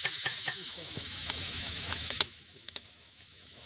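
Meat sizzling as it fries in a large round steel pan over a wood fire, a steady hissing sizzle. About two and a half seconds in the sizzle drops sharply after a click and goes on more faintly, with a few small clicks.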